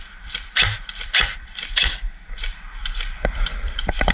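Airsoft rifle fired in four single shots, each a sharp crack, a little over half a second apart. A few quieter clicks and knocks follow near the end.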